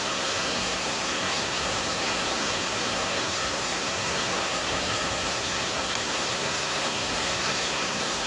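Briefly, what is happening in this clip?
Heavy rain falling as a steady, dense hiss.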